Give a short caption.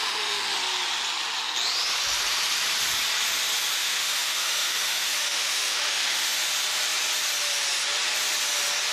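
Angle grinder grinding down welds on an old steel bicycle frame: a steady motor whine over the hiss of the disc.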